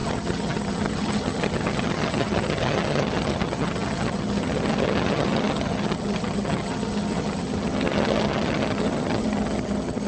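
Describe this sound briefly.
Snowmobile engine running at a steady pitch.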